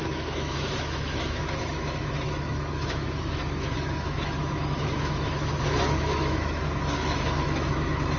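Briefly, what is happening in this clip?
Tractor engine running steadily under load, driving an AGF Garto offset flail shredder through dry weeds and grass. This is heard from inside the cab as an unbroken hum with a faint steady whine.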